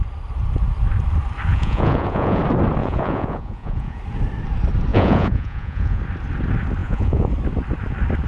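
Wind buffeting the microphone of a camera mounted on a moving road bike: a steady low rumble with road noise underneath. There is a short, louder burst of noise a little past halfway.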